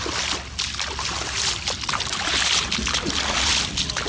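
Floodwater splashing and sloshing with irregular sharp splashes as someone wades through a flooded street, over a steady hiss of rain falling on the water.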